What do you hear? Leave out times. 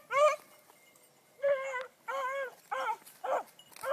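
Beagles baying.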